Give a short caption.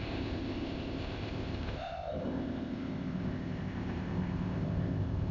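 Several motorcycle engines running and revving at once, their pitch rising and falling.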